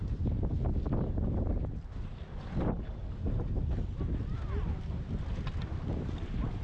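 Wind buffeting the microphone of a camera carried by a skier on the move, with the hiss and scrape of skis on packed snow.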